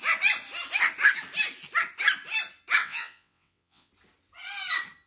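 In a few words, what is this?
dog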